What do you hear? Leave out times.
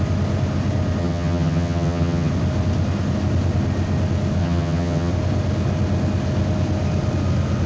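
Motorboat engine running steadily at cruising speed, a constant low drone over the rush of churning water from the wake.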